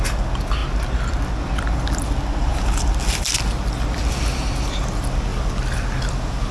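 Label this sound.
leaf biting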